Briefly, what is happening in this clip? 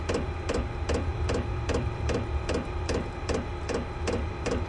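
Chinese diesel heater in its glow-plug start-up cycle.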